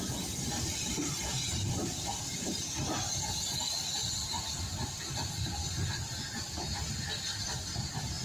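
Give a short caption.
Steam locomotive Austin No. 1 hauling a short goods train away, with steam hissing and the wagons' wheels knocking and clanking on the rails, slowly getting quieter as it draws off.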